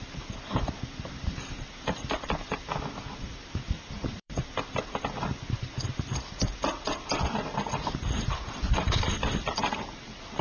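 Plastic Littlest Pet Shop toy figures tapped and shuffled on a hard surface: irregular light clicks and taps, busier in the second half.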